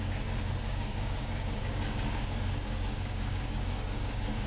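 Built small-block Chevy 355 V8 in a 1979 Chevy Monte Carlo idling steadily as the car creeps forward.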